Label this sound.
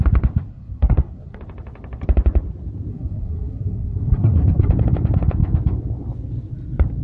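gunfire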